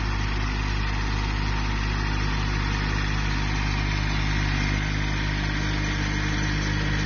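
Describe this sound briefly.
A 1985 Kubota B6200 compact tractor's small three-cylinder diesel running steadily while it drives a CAEB mini round baler through a hay windrow, the baler's pickup and rollers working.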